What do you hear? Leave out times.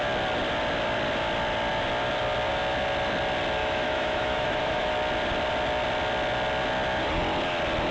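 Vintage Mono model 93 two-stroke chainsaw, with no chain fitted, being pull-started. Several short, loud bursts on the first pulls.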